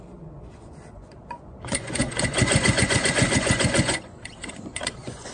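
Electric sewing machine stitching a short basting seam across the pleated edge of a fabric face mask, tacking the pleats in place. It starts about one and a half seconds in and runs for about two seconds with a rapid, even needle rhythm, then stops. Soft fabric handling comes before and after.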